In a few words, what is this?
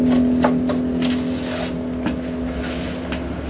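scraping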